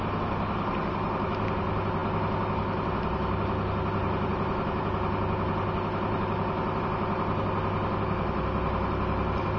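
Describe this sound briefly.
An engine or motor running steadily at an even speed, with a constant hum and no change in pitch.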